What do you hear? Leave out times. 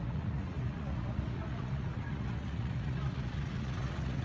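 Steady outdoor street and traffic noise with background voices.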